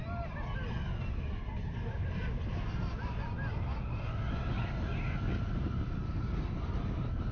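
Steel roller coaster train running along its track at speed, with a heavy rush of wind on the microphone and a low rumble throughout. Riders' voices shout in short rising and falling calls over it.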